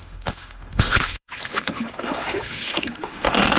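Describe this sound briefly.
Double-bladed kayak paddle stroking through calm water from a plywood kayak.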